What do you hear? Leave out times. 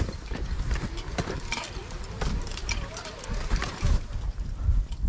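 Wind rumbling on a helmet-mounted camera microphone, with scattered clicks and scrapes of ice-climbing gear against the ice.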